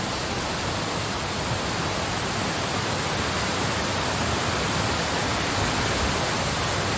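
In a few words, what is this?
wind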